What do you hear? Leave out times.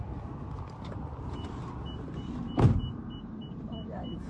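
Car cabin noise while driving.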